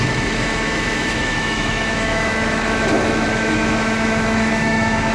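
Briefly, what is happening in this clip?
Automatic horizontal hydraulic carton baler running: a steady machine hum with several steady whining tones from its motor and pump.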